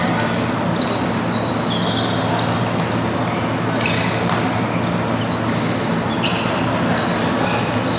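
Badminton rally: sharp racket strikes on the shuttlecock every second or two, with short high squeaks of court shoes on the floor, over a steady low hum in the hall.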